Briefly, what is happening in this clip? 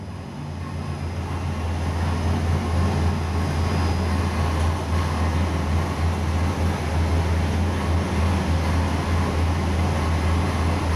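427 cubic-inch small-block Chevy V8 with a roller cam and carburetor, making a full-throttle dyno pull.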